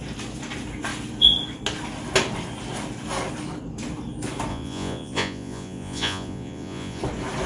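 Metal tongs clicking and scraping against a skillet as lo mein noodles and chicken are tossed together: scattered light knocks, the sharpest a brief ringing clink about one and a half seconds in, over a steady low hum.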